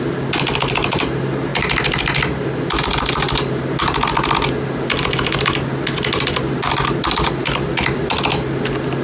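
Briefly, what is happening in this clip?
Typing on a split Alice-layout mechanical keyboard with lubed ZealPC Zilent v2 silent tactile switches on 62g springs, an acrylic plate and case, and GMK Cherry-profile ABS keycaps. Keystrokes come in a steady stream.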